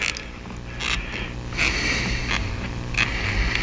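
A fountain pen's piston blind cap being unscrewed by hand, heard as faint small clicks and soft rubbing.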